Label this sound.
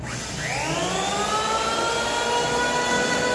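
electric planer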